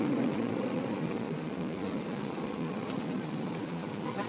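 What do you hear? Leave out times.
Fire engine running on the road, heard from inside its cab: a steady engine and road rumble.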